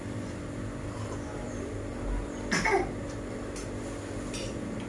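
A person's short vocal sound, falling in pitch, about three seconds in, over a steady low hum. A few faint clicks of spoons on dishes follow.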